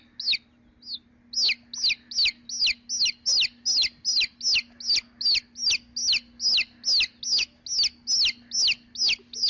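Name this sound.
chick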